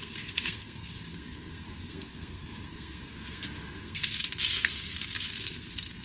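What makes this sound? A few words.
food packaging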